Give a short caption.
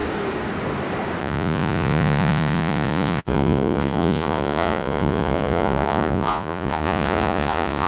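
Berlin low-floor trams in street running. First a tram pulls away from a stop, its drive whining upward in pitch under a high steady tone.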